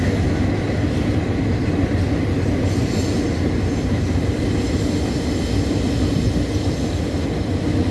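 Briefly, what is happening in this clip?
Standard-gauge freight train's wagons rolling across an elevated concrete viaduct.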